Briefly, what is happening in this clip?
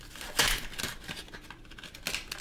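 Toy packaging around a wrestling action figure being torn and crinkled open by hand.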